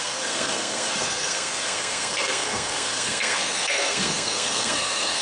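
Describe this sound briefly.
A few sharp knocks and footfalls as a skater climbs a metal stepladder onto a wall, skateboard in hand, over a steady outdoor hiss.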